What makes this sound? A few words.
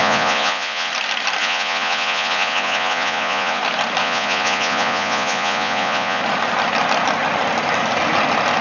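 drag car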